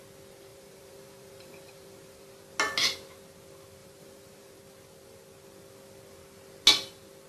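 Ceramic plate clinking twice against the stovetop as it is shifted by hand: a short double clink about two and a half seconds in and a sharper single clink, the loudest, near the end. A faint steady hum runs underneath.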